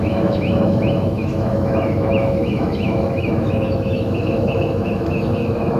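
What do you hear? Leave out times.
Steady low rumble of a jet airliner passing high overhead.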